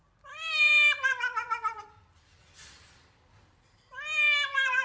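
Domestic cat meowing twice: two long, drawn-out meows that each fall in pitch, the first starting about half a second in and the second about four seconds in.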